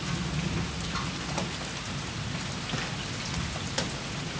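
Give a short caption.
Steady rain falling, with scattered sharp drop ticks.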